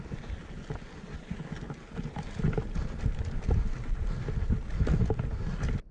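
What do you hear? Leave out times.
Mountain bike ridden over a dirt and stone track: wind rumbling on the microphone, with tyre noise and the bike's clicks and rattles over rough ground.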